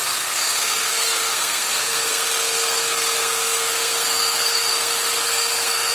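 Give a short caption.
Festool Domino joiner running with a steady high whine.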